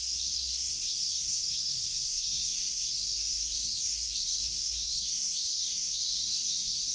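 Chorus of cicadas singing in the trees: a loud, steady, high-pitched ringing that never lets up.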